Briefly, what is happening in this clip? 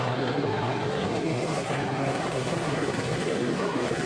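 Several IMCA Modified dirt-track race cars' V8 engines running hard at once, their pitch rising and falling as the cars power down the straights and lift for the turns.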